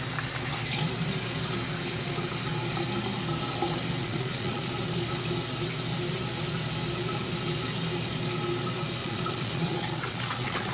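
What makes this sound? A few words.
water tap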